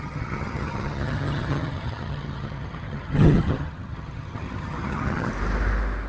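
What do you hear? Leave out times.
Wind blowing across the microphone: a steady hiss and rumble.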